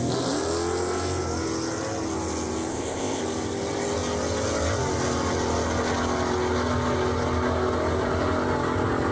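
Supercharged 392 Hemi V8 (6.4 L) in a RAM pickup truck at full throttle on a quarter-mile drag pass. The engine note climbs from the launch, breaks briefly about four and a half seconds in, then drones on steadily as the truck pulls away down the track.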